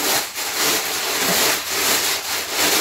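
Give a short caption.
Plastic packaging bag crinkling and rustling in irregular surges as a cordless drill is pulled out of it and unwrapped.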